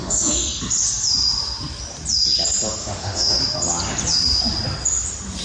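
Small birds chirping, short high-pitched calls that each drop slightly in pitch, repeating about once a second, with faint voices murmuring in the background.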